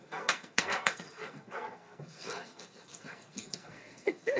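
A Weimaraner play-fighting with its owner: soft, scattered scuffling sounds, then a brief rising whine near the end.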